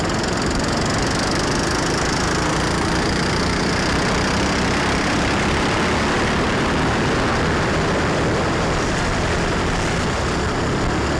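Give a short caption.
Loud onboard sound of a SODI RT8 racing kart's four-stroke engine running hard through the laps.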